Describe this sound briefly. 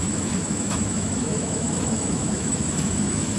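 Outdoor ambience: a steady low rumble under a continuous high-pitched insect drone.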